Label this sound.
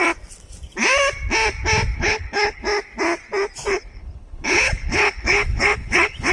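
goose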